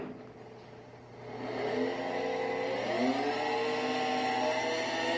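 Click of the JET 16-32 drum sander's conveyor switch, then the conveyor motor starts with a whine. The whine rises in pitch in two steps as the speed dial is turned up, then runs steady.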